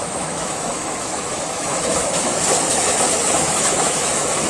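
Steady rushing and splashing of muddy water in a narrow concrete channel, with water pouring in and frothing at the far end. It gets a little louder about two seconds in.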